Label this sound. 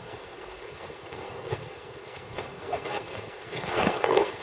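clothing rustle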